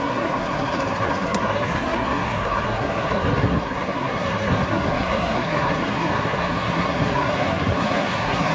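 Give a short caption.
ChS2T electric locomotive pulling out with a passenger train, its ventilation fans and traction motors giving a steady, jet-like whine that grows louder as it comes up and passes close.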